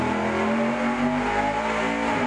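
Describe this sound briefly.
Roush Yates Ford Daytona Prototype racing V8 on an engine dyno, running a simulated lap of Daytona at full throttle.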